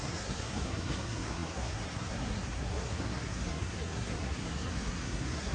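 Steady rush of a waterfall: a dense, even wash of noise with no breaks.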